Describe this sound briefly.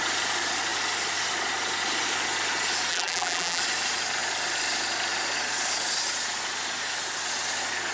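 Borewell drilling rig's engine running steadily with a low hum, under a continuous rush of water and air spraying out of the newly drilled bore.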